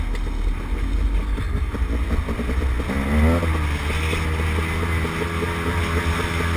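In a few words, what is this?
dirt bike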